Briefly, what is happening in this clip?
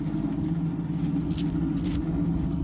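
Electric drive motor of a homemade electric wheelbarrow running under the thumb throttle with a steady hum, with a few sharp clicks.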